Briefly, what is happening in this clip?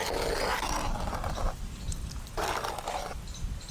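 Water poured from a clay jug into a clay pot of cooked rice, covering it for panta bhat.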